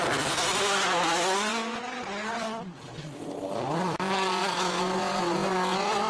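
Citroën DS3 WRC rally car's 1.6-litre turbocharged four-cylinder engine driven hard on gravel, its revs rising and falling through the gears. The sound cuts in abruptly just after the start and dips briefly about two and a half seconds in as the throttle comes off, then picks up again.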